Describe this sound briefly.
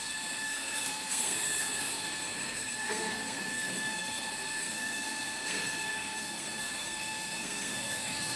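Toilet paper converting machinery running steadily, a constant mechanical din with several high, steady whines.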